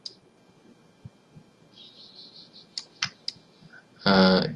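A few scattered, sharp computer mouse clicks, with a brief wordless voiced 'uh' near the end.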